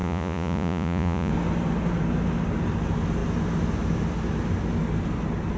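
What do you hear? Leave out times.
Engine and road noise of a moving vehicle heard from inside its cabin: a steady low engine hum under an even rush of tyre and road noise.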